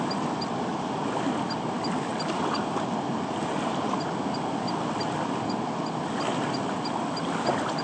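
Steady rush of water from a small waterfall, with faint high pips about three a second coming and going.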